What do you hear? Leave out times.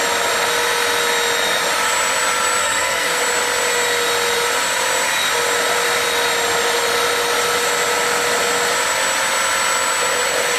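Corded electric drill running steadily in a bench stand, spinning an abrasive wheel against a rusty steel hammer head to scrub the rust off; a constant motor whine over the hiss of the wheel rubbing on the metal, its pitch dipping slightly now and then as the hammer is pressed in.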